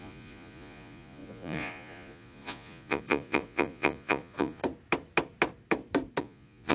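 A hand tool tapping a battery terminal clamp down onto the battery post: a run of sharp metal taps, about four a second, starting a little under two and a half seconds in and stopping shortly before the end.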